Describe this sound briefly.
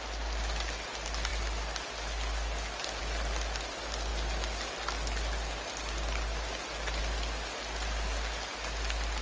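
Background soundscape of a guided meditation.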